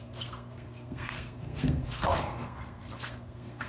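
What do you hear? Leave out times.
Wet sponge scrubbing a salt-glazed ceramic piece, with dripping water and scattered knocks as the pot and water bowl are handled.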